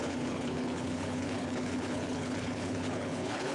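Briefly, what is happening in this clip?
Drag-race car engines at the starting line.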